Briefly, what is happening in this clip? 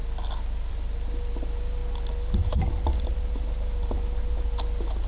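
Gloved hands handling a small metal phone-holder rack with wing-nut screws: scattered light clicks and taps of metal parts.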